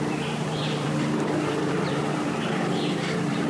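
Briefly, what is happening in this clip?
A steady low mechanical hum, like an engine or motor running, with small birds chirping and tweeting over it.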